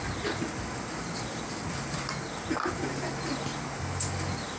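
Kitchen knife tapping on a wooden cutting board as chili peppers are sliced: three sharp taps, the loudest about halfway through.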